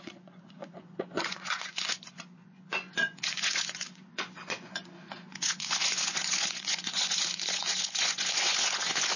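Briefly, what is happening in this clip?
Plastic cellophane wrapping on a metal trading-card tin being torn and crumpled in several crinkly bursts.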